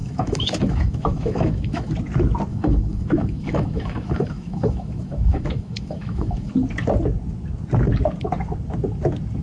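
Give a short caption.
Sounds of a small boat afloat: a steady low rumble with many short, irregular knocks and clicks, such as water slapping the hull and gear shifting aboard.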